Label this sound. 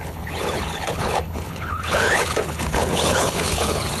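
RC car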